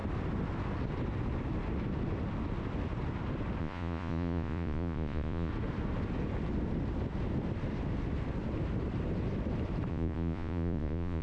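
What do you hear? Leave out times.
Car driving on a wet road in the rain: steady low rumble of road and wind noise.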